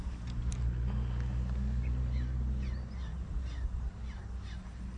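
A motor engine running with a steady low hum, loudest over the first three seconds and then easing off. From about halfway, a series of short, high falling chirps.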